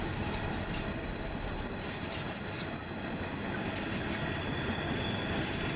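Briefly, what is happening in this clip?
Coal hopper wagons rolling past with a steady high-pitched wheel squeal over the rumble of the wheels.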